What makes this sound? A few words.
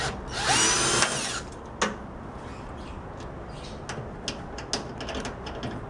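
cordless drill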